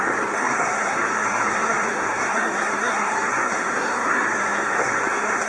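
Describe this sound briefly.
Steady outdoor background noise.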